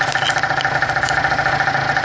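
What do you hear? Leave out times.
Yamaha TZR 50 two-stroke engine, bored out to 75cc. The bike rides around with its engine note rising and falling.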